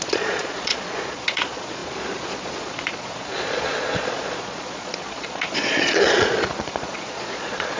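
Small metal clicks and taps of a bolt, chain and sprocket being handled while fingers work a small bolt into the oil pump drive sprocket of a Honda CBR1000F engine, with a couple of soft scuffing stretches between the clicks.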